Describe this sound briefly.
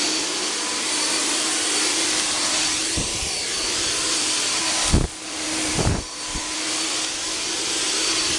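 Cold fog generator running steadily with a loud rushing hiss and a steady hum as it sprays insecticide mist.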